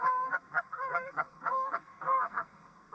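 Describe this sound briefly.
Geese honking repeatedly: a quick run of short honks.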